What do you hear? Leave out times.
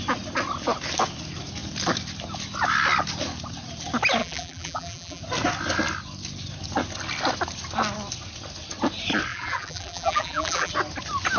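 Domestic chickens clucking on and off as a flock of chickens and ducks pecks at rice in dry leaf litter, with many short sharp taps and rustles from the pecking.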